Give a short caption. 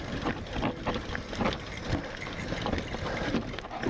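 Mountain bike ridden over a rough dirt trail: tyres rolling over dirt and roots, with steady rattling and frequent knocks from the bike's frame and parts.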